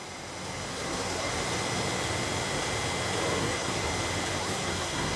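Steady hum and hiss of milking-parlour machinery, the milking machine and fans running, with a thin steady high whine. The hiss grows louder about half a second in and then holds.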